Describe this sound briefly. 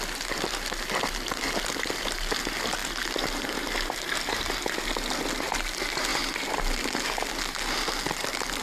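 Falling wet snow pattering faintly and steadily on surfaces, a dense scatter of small irregular ticks.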